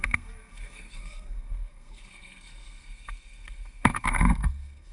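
Racing Bobby Car (plastic ride-on toy car) rolling fast on asphalt: a steady rumble from its hard wheels with wind rushing over the onboard camera, and loud clattering knocks just after the start and again from about four seconds in.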